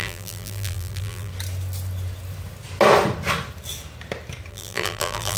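Hand-twisted salt and pepper grinders grinding over a pan of cauliflower florets: faint crunching at first, a single sharp knock about three seconds in, then rapid ratcheting clicks of the grinder from about five seconds in.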